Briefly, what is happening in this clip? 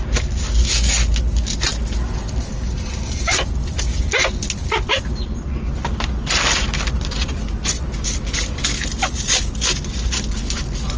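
Dry cattail leaves crackling and rustling as they are handled and woven by hand, in irregular short crackles.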